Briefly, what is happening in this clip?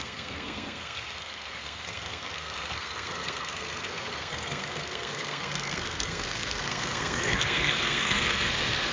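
Model train running on the layout's track, with no sound module, so only its motor and wheels are heard.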